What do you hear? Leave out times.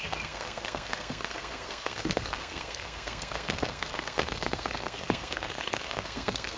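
Steady rain falling, with many individual drops landing close by as sharp little taps over the continuous hiss.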